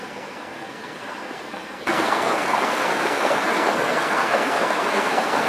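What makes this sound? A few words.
flowing water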